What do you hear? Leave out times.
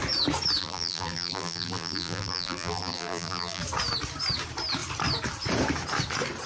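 Stone grinder (aattukal) grinding wet masala paste of coconut, turmeric, cumin and pepper.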